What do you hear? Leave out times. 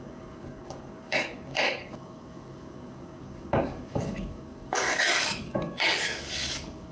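Kitchen knife cutting artichoke hearts on a bamboo cutting board: irregular sharp taps as the blade meets the board.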